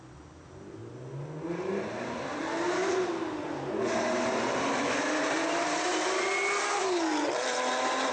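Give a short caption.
Supercharged Honda NSX V6 with a GTone F1 V5.1 aftermarket exhaust accelerating hard from a launch.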